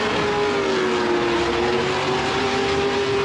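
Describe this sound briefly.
Drift car spinning donuts at full throttle: the engine revs up and down while the tyres squeal in a long, wavering screech as they spin.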